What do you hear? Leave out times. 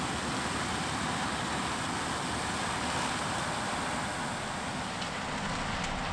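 John Deere S780 combine harvesting corn with a 16-row chopping corn head: a loud, steady running of the engine and harvesting machinery.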